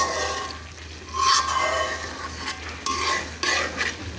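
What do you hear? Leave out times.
Metal spatula stirring and scraping a thick beef and potato curry around a wide metal karai, in runs of scraping strokes, with the food frying underneath.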